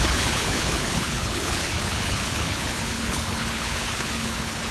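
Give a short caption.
Loud, steady noise of wind and rain on the microphone.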